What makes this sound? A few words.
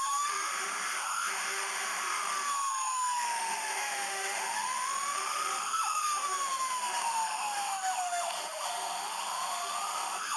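fire truck siren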